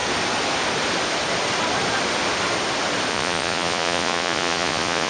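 Steady rush of stream water pouring over rocks.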